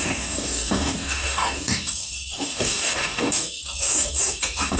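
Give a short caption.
Metal fork and spoon and chopsticks clinking and scraping against ceramic plates and bowls, many sharp clinks at uneven intervals.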